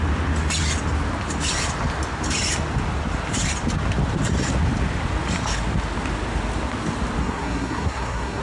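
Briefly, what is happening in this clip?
Steady low rumble of city traffic with some wind on the microphone.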